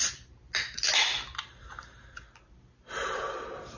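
Wet lip smacks and mouth clicks of someone tasting beer, loudest about a second in. They are followed by a soft breath out near the end.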